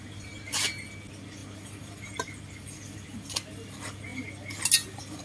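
Scattered light clinks and ticks, about half a dozen, some followed by a brief ringing tone like a small chime being struck.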